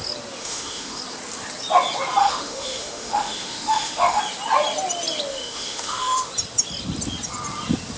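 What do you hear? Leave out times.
Birds chirping and calling in short, scattered calls over steady outdoor background.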